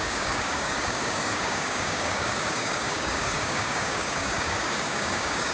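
A tall, narrow waterfall with a steady rush of falling water.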